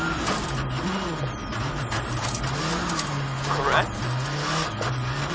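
Rally car engine heard from inside the cockpit, its note rising and falling over and over as the driver works the throttle, over a steady rush of tyres on a gravel road.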